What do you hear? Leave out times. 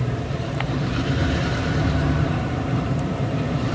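Diesel locomotive engines running with a steady low rumble as the locomotives roll slowly past.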